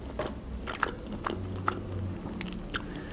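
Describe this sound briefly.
A person chewing a piece of sausage close to the microphone: irregular small wet mouth clicks and smacks.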